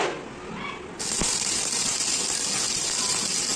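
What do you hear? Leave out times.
Stick (arc) welding a steel latch onto a steel door: a short burst of arc crackle.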